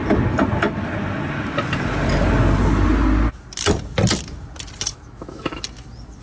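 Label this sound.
metal tools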